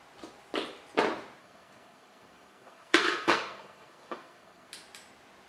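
Hard plastic knocks and clatter as an RC transmitter is handled and set down on a wooden floor, the loudest pair about three seconds in, followed by a few small, sharp clicks from its toggle switches near the end.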